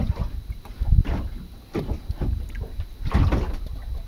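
Water slapping and splashing against a small boat's hull in an irregular rhythm, with a low, uneven rumble of wind on the microphone.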